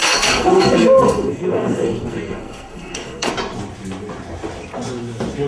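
A man's loud strained cry, loudest about half a second to a second in, over metallic clanks and knocks from a loaded barbell and its iron plates as helpers grab the bar from a failed bench press.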